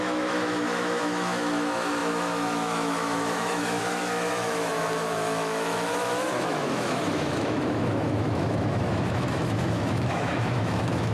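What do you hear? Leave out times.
Chevrolet S-10 Pro Stock Mini pulling truck's engine at full throttle dragging the weight-transfer sled.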